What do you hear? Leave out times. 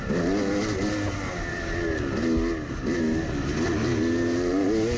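Yamaha 250 two-stroke dirt bike engine under riding throttle, its pitch rising and falling as the throttle is worked on the trail.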